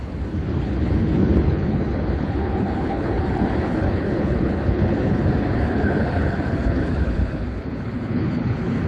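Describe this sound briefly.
Electric trams running on elevated track: steady wheel-and-rail rumble with a faint whine that glides in pitch.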